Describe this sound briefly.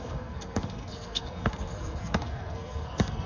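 A basketball being dribbled on an outdoor concrete court.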